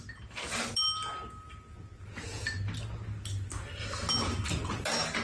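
Metal spoon clinking against bowls while eating: several sharp clinks, two of them, about a second in and again past four seconds, ringing briefly.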